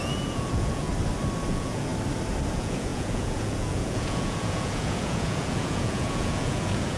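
Steady rushing of a shallow, fast mountain river running over rocks and small rapids.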